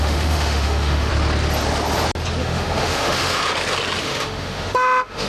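A road vehicle's engine running close by with a steady low rumble, then a short honk of a vehicle horn about four and a half seconds in.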